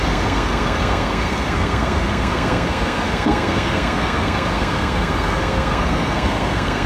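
ÖBB passenger coaches rolling past on the rails, a steady rumble of wheels and running gear with one short sharp knock about three seconds in.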